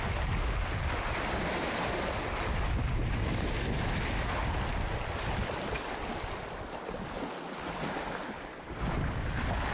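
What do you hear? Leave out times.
Wind buffeting the microphone over small waves breaking and washing onto a pebble-and-shell beach, the rumble rising and falling in gusts.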